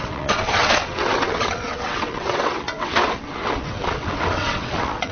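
Snow shovel scraping and chipping at icy slush on a pavement, in repeated irregular strokes.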